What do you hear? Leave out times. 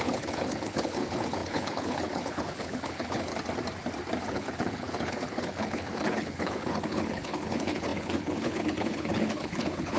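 Heavy rain in a storm: a dense, steady patter of drops.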